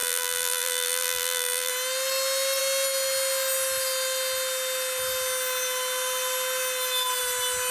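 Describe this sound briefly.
Dremel rotary tool with a sanding disc running as a steady high whine while it grinds clearance into an engine oil-pan baffle.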